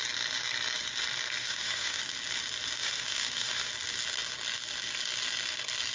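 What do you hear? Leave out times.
Wire-feed welder arc crackling steadily as a bead is laid on steel angle iron.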